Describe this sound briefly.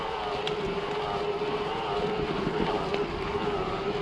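Mountain bike rolling along a dirt singletrack, with tyre and bike noise and wind buffeting the microphone. A steady, slightly wavering whine sits underneath, with a few faint ticks.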